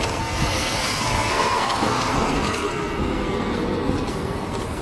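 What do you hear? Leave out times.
Street traffic heard from a moving bicycle, with low wind rumble on the microphone and scattered light clicking.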